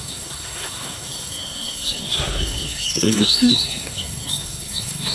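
Birds calling over steady outdoor background noise, with a quick series of repeated high chirps in the middle. A low bump and a short low sound come about two and a half seconds in.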